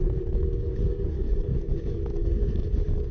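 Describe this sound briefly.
Mazda MX-5 race car's four-cylinder engine accelerating hard through the gears, heard from the open cockpit with heavy wind rumble on the microphone.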